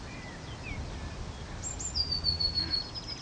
Piirimäe, Farm, Estonia - herd of cows in the early morning
With the green grass coming up quickly the nearby farm operation released their cows this week, introducing a new dynamic to the local soundscape.